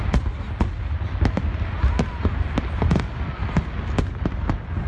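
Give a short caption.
Aerial firework shells bursting in rapid, irregular succession.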